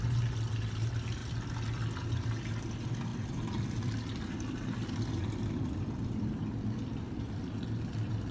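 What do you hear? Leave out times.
Water running from a garden hose onto a wet concrete balcony floor, a steady hiss, with a steady low hum underneath.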